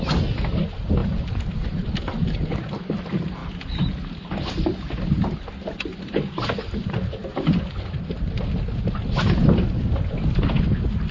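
Water lapping and slapping against a small plastic kayak hull, with wind rumbling on the microphone. Scattered small splashes and knocks come at irregular moments.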